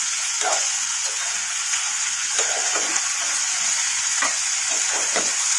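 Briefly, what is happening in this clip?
Chopped vegetables sizzling steadily as they are stir-fried in hot oil and ghee, with a few short knocks of the stirring spoon against the pan.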